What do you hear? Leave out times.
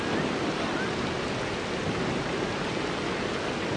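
Steady rushing water from a nature-sounds track of surf and waterfall.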